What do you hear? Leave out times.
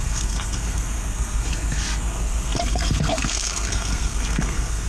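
Antifreeze trickling and splashing out of a disconnected heater hose while hands work the rubber hose and valve fitting.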